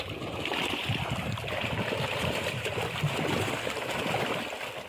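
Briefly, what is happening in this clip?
Water splashing and sloshing in the shallows as fish caught in a net flap about and the net is dragged out of the water, a run of irregular small splashes.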